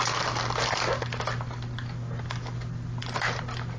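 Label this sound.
snack wrapper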